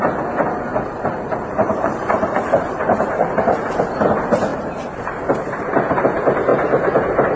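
Distant automatic gunfire: a long, rapid run of cracks and clatter through the whole stretch, swelling and easing in loudness.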